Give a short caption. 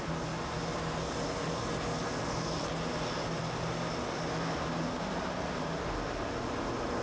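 Blommer chocolate melting tank's 5 hp sweep agitator drive running: a steady motor-and-gear hum with a few held low tones, turning the scraper paddles inside the vessel.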